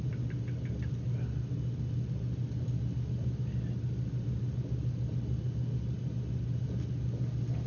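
Steady low hum from room equipment such as a projector or ventilation fan. A quick run of about six light computer-mouse clicks comes in the first second.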